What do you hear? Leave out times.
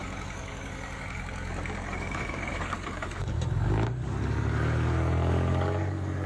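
Diesel engine of heavy earthmoving machinery running under changing load.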